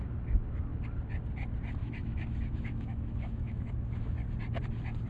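Miniature pinscher panting fast, about four quick breaths a second, having just run back across the field. A brief low thump sounds just under half a second in.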